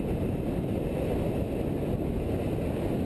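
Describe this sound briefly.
Mountain bike riding downhill on a dirt and gravel fire road: steady rushing wind noise on the camera microphone mixed with tyre rumble, with no breaks or distinct impacts.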